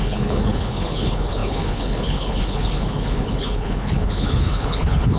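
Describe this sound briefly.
Chicks peeping softly and repeatedly, small high chirps under a brooding hen.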